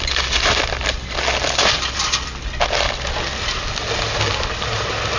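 A paper sack of concrete mix crinkling and rustling in short irregular bursts as it is handled and emptied into a cement mixer's drum, over a low steady hum.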